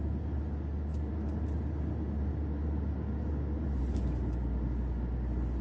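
Steady road noise of a car driving at speed, heard inside the cabin: a deep, even rumble of tyres and engine.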